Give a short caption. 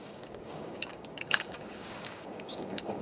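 Rope-access gear being handled: a few scattered light clicks and clinks.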